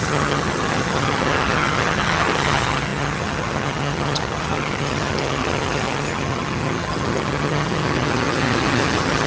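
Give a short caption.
Steady road traffic: motor vehicles passing one after another, their engine notes rising and falling as they go by over a constant rush of noise.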